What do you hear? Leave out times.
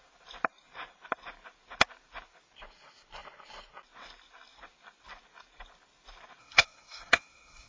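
Footsteps crunching and rustling over dry fallen leaves and rocky ground, with a few short sharp clicks and knocks.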